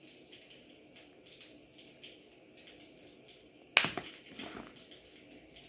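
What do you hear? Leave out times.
Scattered clicks and knocks of spice containers being handled and set down on a kitchen counter, with a few brief soft rattles of seasoning being shaken out.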